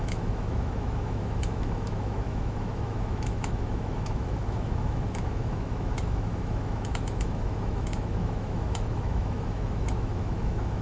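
Computer mouse clicking, single clicks and quick runs of two or three at uneven intervals, over a steady low hum.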